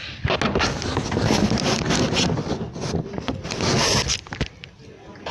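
Handling noise from a phone being moved about: a dense run of rubbing scrapes and sharp clicks on the microphone, easing off for a moment about five seconds in.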